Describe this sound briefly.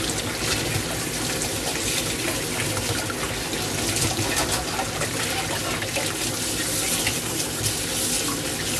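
Kitchen tap running into a stainless steel sink and a water-filled steel bowl, splashing as dishes are rinsed by hand, with a few sharp knocks of dishes being handled.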